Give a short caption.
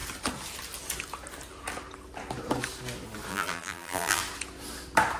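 Scattered rustles, taps and clicks of vinyl decal sheets and plastic motorcycle body panels being handled and peeled on a countertop.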